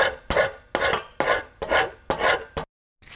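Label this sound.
mallet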